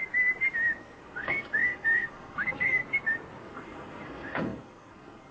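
A man whistling a short tune, each phrase swooping up into a warbling held note, for about four seconds before it fades. A few thumps sound among it, the loudest about four seconds in.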